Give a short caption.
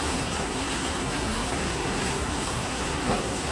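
Steady mechanical hum and hiss, like air conditioning or ventilation running.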